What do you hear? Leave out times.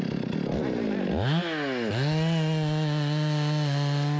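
Gasoline chainsaw sawing through a felled tree trunk.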